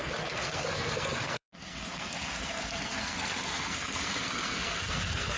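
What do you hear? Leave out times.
Water pouring out of a culvert pipe and trickling over stones in a shallow stream, a steady splashing rush.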